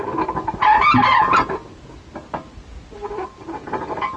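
Chickens clucking, with a rooster crowing once, loudly, about a second in, and fainter short clucks near the end.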